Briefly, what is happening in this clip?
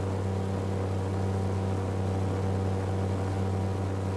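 Engine and propeller of a Titan Tornado II light experimental aircraft running steadily in cruise flight, heard from inside the cockpit: a low, even drone with a stack of overtones.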